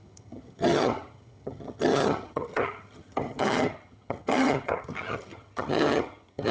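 A cheap hand rasp being pushed along the edge of a wooden board, in a steady series of separate scraping strokes, a little more than one a second.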